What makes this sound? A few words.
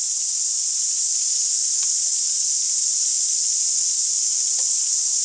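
insects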